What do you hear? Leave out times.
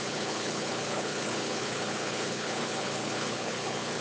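Small engine of a portable generator running steadily at constant speed. It runs about 100 rpm short of the 3750 rpm it should hold, so its output frequency is just under 60 Hz.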